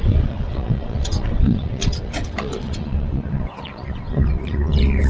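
Birds chirping over a steady low rumble, with a few short sharp ticks about one and a half seconds in.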